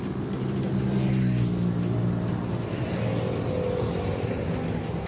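Motor vehicle engine running, its pitch drifting slowly downward, ending in a sharp click about four and a half seconds in.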